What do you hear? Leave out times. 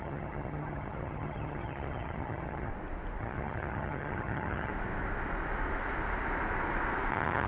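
Steady outdoor traffic noise while the heat pump stays off in its compressor lockout.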